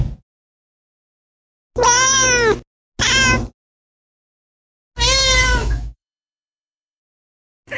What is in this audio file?
Sound effects > Animals
ANMLCat Cat Meowing Nicholas Judy TDC
A cat meowing.
cat, meow, Phone-recording, animal